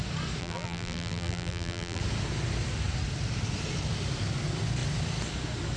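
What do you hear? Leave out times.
Outdoor ambience of a steady low rumble, with faint scattered voices from the assembled crowd of schoolchildren.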